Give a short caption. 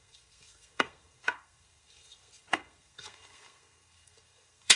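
A tomahawk forged from truck spring steel chopping into the edge of a steel angle iron resting on a wooden stump, in a test of its edge.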